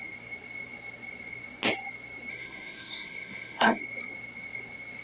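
Two sharp clicks about two seconds apart, from small craft items being handled and set down on a tabletop, over a faint steady high whine.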